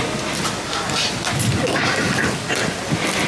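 Scattered knocks, clicks and rustling handling noise in a small room, with a louder scuffing spell a little past halfway.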